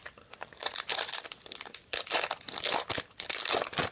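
Foil booster pack wrapper of Pokémon trading cards crinkling as it is handled, a dense run of sharp crackles starting about a second in.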